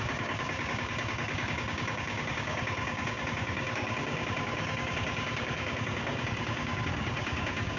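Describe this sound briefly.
Steady, fast mechanical rattling.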